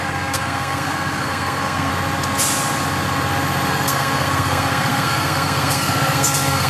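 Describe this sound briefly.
Virginia Railway Express RP39-2C diesel locomotive approaching and passing, its engine drone growing steadily louder.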